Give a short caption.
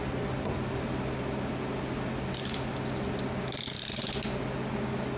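Utility knife working on grit-coated barley dough rounds.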